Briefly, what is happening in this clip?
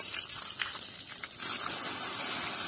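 Water from a garden hose splashing into a muddy puddle around plants, as a steady gushing hiss with small splashes.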